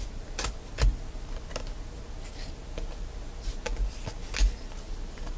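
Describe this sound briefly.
2016 Panini Phoenix football cards being flipped and sorted by hand: irregular sharp clicks and snaps as the stiff glossy cards slide and tap against one another, with a handful of louder snaps spread through.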